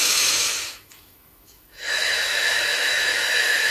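A woman's demonstration breath for the golden thread pranayama: a sharp in-breath through the nose for about a second, a short pause, then a long, slow out-breath through finely parted lips. The out-breath is a steady airy hiss with a faint thin whistle and is far longer than the in-breath.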